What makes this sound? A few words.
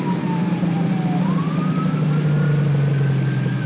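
fire engine siren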